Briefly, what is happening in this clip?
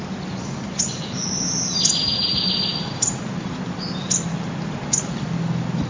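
Bird chirping.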